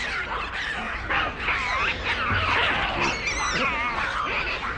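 Hamadryas baboons screaming in a fight and chase: many overlapping shrill calls whose pitch wavers, the loudest near the middle.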